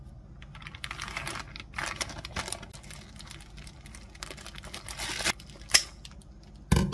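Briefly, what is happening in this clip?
Thin plastic bread bag rustling and crinkling as it is handled and wrapped, with scattered small clicks and knocks.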